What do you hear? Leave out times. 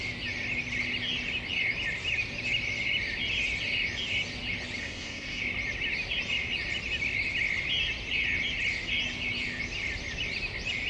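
Continuous dense, high-pitched chirping of many small birds, with a faint low hum that comes and goes underneath.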